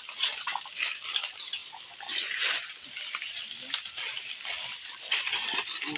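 Dry wooden slats and bamboo strips crackling, snapping and clattering as figures climb over a heap of scrap wood, with a few short grunts mixed in.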